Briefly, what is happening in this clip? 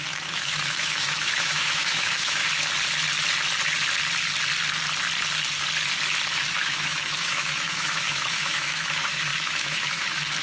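Curry leaves, dried Kashmiri red chillies and mustard seeds sizzling and crackling in hot oil for a tadka, with a spatula stirring now and then.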